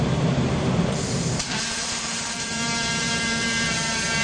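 A steady rumble of machinery gives way, about one and a half seconds in, to a robotic MIG welding torch's arc: once the arc strikes it settles into a steady, even buzz.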